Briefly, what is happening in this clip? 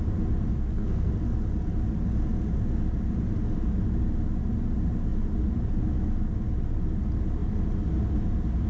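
Car driving at highway speed, heard from inside the cabin: a steady low rumble of tyre and engine noise.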